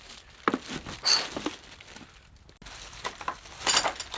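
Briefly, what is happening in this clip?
Plastic wrapping crinkling and rustling in short bursts as wrapped drill-press parts are lifted and handled, with a few soft knocks.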